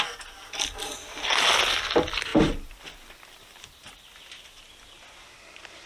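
A peeled wooden log scraping over other logs, then knocking twice about half a second apart as it is dropped into place on a roof of laid logs.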